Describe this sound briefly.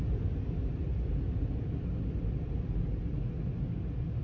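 A car wash running.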